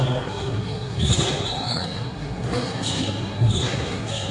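Court shoes squeaking repeatedly on a wooden squash court floor as players shift their feet, with three dull thuds in between.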